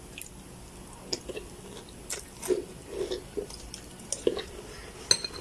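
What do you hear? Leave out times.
A person chewing a spoonful of crunchy ring-shaped cereal in milk.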